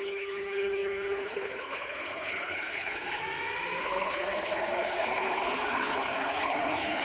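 Alstom GTO-VVVF inverter of a Busan Metro Line 2 train accelerating away: a steady tone that about one and a half seconds in breaks into several tones climbing in pitch together, a siren-like whine that grows a little louder as the train picks up speed.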